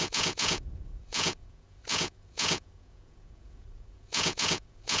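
Keystrokes typed on a computer keyboard: about nine separate sharp clacks in irregular groups, three close together at the start, then single and paired ones, as a username and password are entered.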